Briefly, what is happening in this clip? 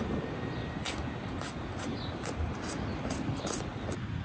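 Knife clicking and scraping as it cuts through a raw bull leg on a wooden board.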